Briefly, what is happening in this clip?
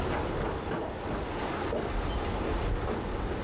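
Crawler bulldozer's diesel engine running steadily under load as it pushes rock and earth, with scattered knocks and clanks from the tracks and blade.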